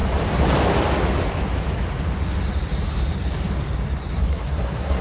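Outdoor ambience: a steady low rumble of wind on the microphone, with a faint, steady high-pitched tone running underneath.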